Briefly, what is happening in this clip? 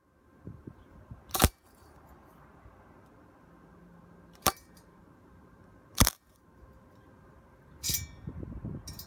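Harbor Freight Titanium Flux 125 flux-core welder striking short tack arcs.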